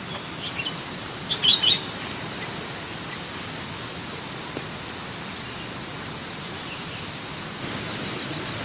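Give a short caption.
A steady high-pitched drone of insects, like a cricket chorus, with a few short bird chirps.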